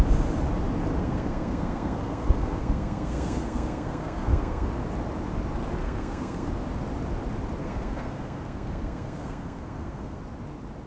Berlin: Vermessungspunkt Maybachufer / Bürknerstraße - Klangvermessung Kreuzkölln ::: 08.04.2011 ::: 04:22
Berlin, Germany, 8 April 2011, ~04:00